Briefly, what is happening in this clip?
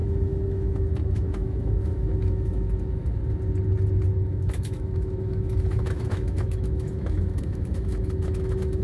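Airliner cabin noise.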